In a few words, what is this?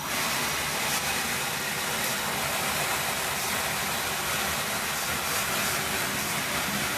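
oil burner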